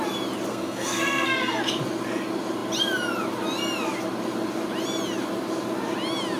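Young Ragdoll kittens mewing: short, high-pitched mews that rise and fall, one about every second, some overlapping, over a steady low hum.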